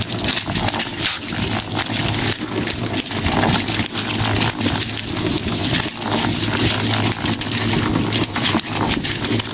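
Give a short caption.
Concrete mixer running with its drum tipped, churning a dry, crumbly mix of slag, ash, sand and cement and spilling it out with a steady gritty rattle over a constant hum.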